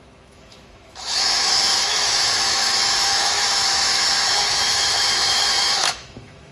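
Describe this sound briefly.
Cordless brushless drill spinning a wire wheel brush against the corroded face of a Mazda RX-8 front wheel hub, scrubbing the rust and grime off the metal.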